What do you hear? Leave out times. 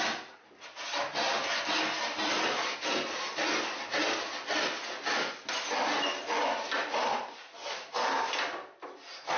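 Hand rip saw cutting lengthwise through a wooden board, running in a shallow kerf cut beforehand with a kerfing plane.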